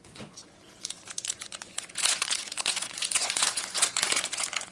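Crinkling and rustling of trading-card packaging being handled as cards are pulled from a packed box. It is sparse at first and grows louder and denser about two seconds in.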